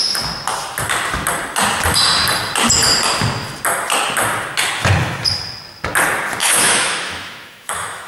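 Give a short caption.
Table tennis ball clicking against rubber bats and the table in a fast rally, each hit echoing in a large hall.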